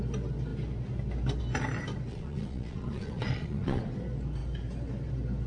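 Metal utensils clinking against dishes at a meal table, a few sharp clinks about one and a half and three and a half seconds in, over a steady low hum.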